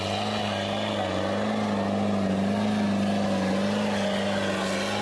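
HMT 6522 tractor's diesel engine running steadily under heavy load as it drags a harrow through soil, its pitch wavering slightly.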